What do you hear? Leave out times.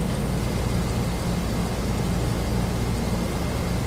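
3D-printed planetary gear fidget spinner on open ceramic 608 bearings spinning freely after a flick, a faint high whirr that slowly dies away over a steady low hum.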